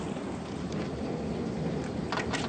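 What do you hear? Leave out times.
Heavy rain falling steadily, a constant hiss of rain on the lawn, pavement and porch.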